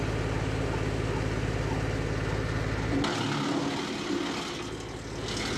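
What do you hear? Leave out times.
Tractor engine running steadily, driving a PTO-driven wood chipper through its power take-off, with branches chipped at times.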